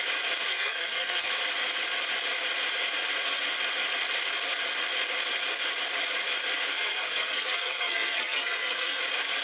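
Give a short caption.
Tiny model band saw running steadily, its small battery-powered DC motor and 3:1 spur gear reduction giving an even whir.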